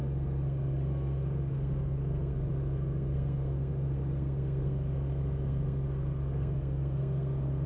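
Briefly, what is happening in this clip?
Helicopter in steady flight heard from inside the cabin: a loud, unbroken drone of engine and rotor with a strong low hum.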